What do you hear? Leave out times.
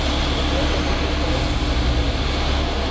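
Embraer 190 airliner's two General Electric CF34-10E turbofans running steadily at taxi power as the jet rolls past, a constant jet noise with a high whine and a deep rumble underneath.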